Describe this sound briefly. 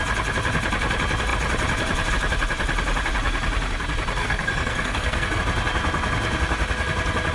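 Military helicopter's rotor and turbine running loud and steady in a hover during a hoist rescue, a rapid blade chop under a constant engine whine, heard from the open cabin door.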